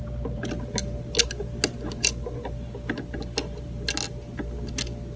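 Light clicks and taps of plastic Lego pieces being handled and pressed into place on a wooden tabletop, coming singly at irregular intervals.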